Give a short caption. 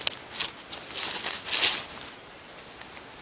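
White protective paper wrapping being pulled open and handled to free a flat adhesive camera mount.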